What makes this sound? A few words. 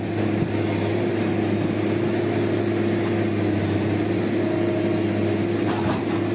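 excavator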